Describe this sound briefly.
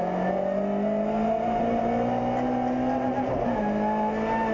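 Renault Clio Sport rally car's engine heard from inside the cabin at stage pace. The revs climb in long rising sweeps and drop sharply at each upshift, and several times fall away deeply as the car brakes and changes down for a corner before climbing again.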